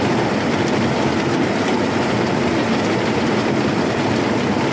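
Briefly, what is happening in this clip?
Heavy rain falling on a corrugated zinc roof: a steady, dense patter of drops on the metal sheets, with no thunder.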